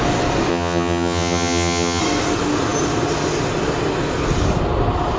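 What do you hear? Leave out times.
Shimabara Railway KiHa 2500 diesel railcar standing at the platform with its engine idling: a steady engine hum carrying a faint constant tone.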